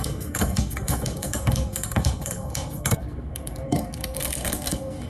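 Kitchen scissors snipping chipotle peppers in a glass measuring cup: quick repeated clicks of the blades for about three seconds, with one sharp knock against the glass. About three and a half seconds in there is another knock, then a short run of softer clicks as a mayonnaise bottle is squeezed into the cup.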